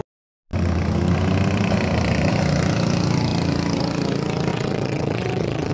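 Racing longtail boat's engine running hard at steady high revs as the boat speeds past on the water. The sound drops out completely for about half a second near the start, then comes straight back.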